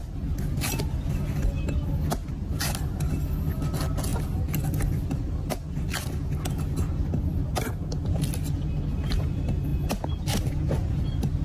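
Meat cleaver chopping into a husked young coconut, sharp chops at an uneven pace of roughly one a second, over a steady low hum.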